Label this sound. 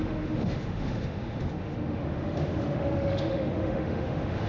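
traffic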